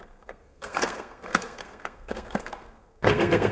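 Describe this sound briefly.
A painter's hand rubbing white paint into a painted canvas.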